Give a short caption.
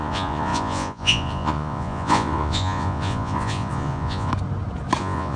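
Tennis racket striking the ball in a baseline rally.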